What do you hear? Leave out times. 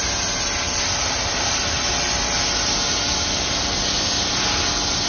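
Pressure washer spraying water onto a house's eave and siding: a steady hiss of the jet over the even hum of the machine's motor and pump.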